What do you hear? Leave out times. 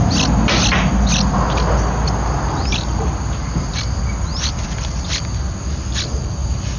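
Insects droning steadily in two high, even tones, with many short high bird chirps scattered throughout.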